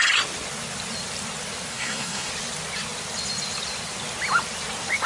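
Coturnix quail hen calling: a short harsh, rasping call near the start, then a few soft, short falling chirps toward the end.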